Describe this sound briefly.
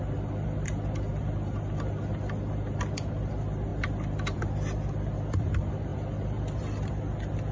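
Steady low hum under a few sharp clicks and a louder knock from a screw being hand-tightened with a driver and bit holder into a mounting bracket.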